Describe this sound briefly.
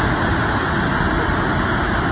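Large waterfall pouring steadily over a rock ledge.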